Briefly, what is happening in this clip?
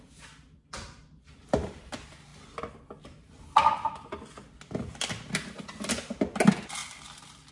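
Water and liquid sounds in a small room, with scattered clicks and knocks of things being handled.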